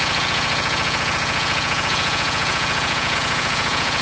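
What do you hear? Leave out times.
Diesel engine of a Davey H-1 400,000 BTU aircraft ground support heater running at a steady speed. It runs smoothly here, free of the stalling and hunting its faulty fuel injection system usually causes.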